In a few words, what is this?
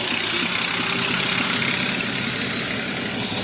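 engine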